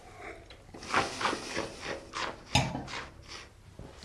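A wine taster sipping wine and working it around the mouth: a string of short, soft slurps and swishes.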